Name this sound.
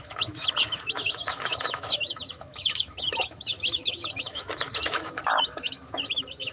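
chicks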